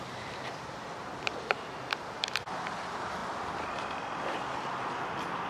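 Steady wind noise on a phone microphone outdoors, swelling slightly in the second half, with a few faint clicks around two seconds in.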